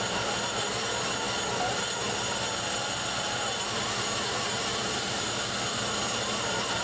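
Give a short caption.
A die grinder with a spiral carbide burr runs at high speed, grinding metal from the exhaust port of an aluminum cylinder head as the port is rough-shaped. It makes a steady, high whine with the grinding noise of the cut.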